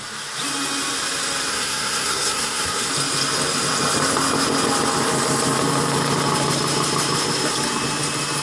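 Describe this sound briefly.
Cordless drill briefly speeds up in steps and stops.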